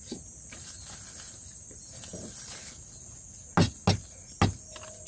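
Metal spoon clicking against a plastic bowl as food is cut and scooped in it: quiet at first, then about six sharp clicks in quick succession in the second half.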